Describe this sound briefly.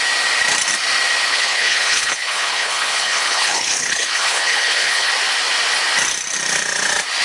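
Bosch electric demolition hammer chiselling into a concrete floor slab, hammering continuously with a steady high tone in the noise.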